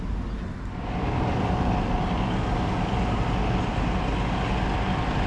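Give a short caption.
Steady motor-vehicle noise.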